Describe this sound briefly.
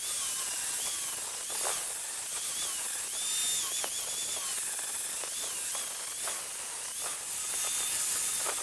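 Electric angle grinder with a thick abrasive disc grinding a 10 mm aluminium plate into a bracket shape, its motor whine dipping and recovering as the disc bites.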